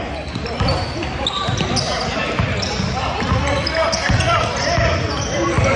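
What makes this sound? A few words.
basketball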